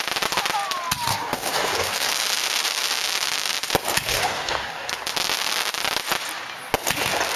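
Aerial firework shells bursting overhead: a steady crackle of many small reports, broken by several sharp bangs, the loudest about a second and a half, three and a half and six and a half seconds in.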